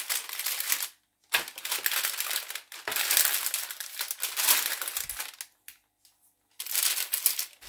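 Baking parchment crinkling and rustling as hands and a wooden rolling pin press it flat over a sheet of dough, in four bouts with short pauses between.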